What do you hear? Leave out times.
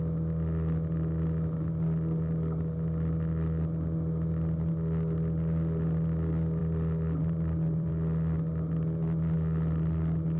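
Small fishing boat's engine running steadily at an even speed, a constant low hum that does not change.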